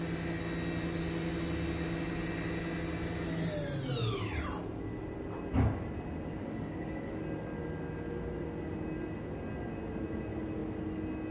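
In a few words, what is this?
machining center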